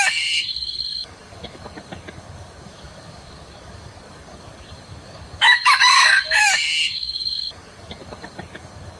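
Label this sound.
rooster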